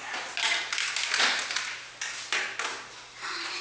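A few light taps and knocks as kitchen things are handled on a stove top: a spatula is set down and a coffee pot is picked up. The loudest knock comes about one and a half seconds in.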